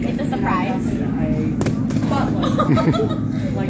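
A person laughing: two short, loud cries falling in pitch near the end, over a steady low hum. A single sharp click comes about two seconds in.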